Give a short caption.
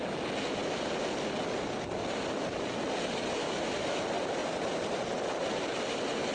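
Wind rushing over the camera microphone while sliding fast down a groomed snow slope, mixed with the hiss of snow underfoot.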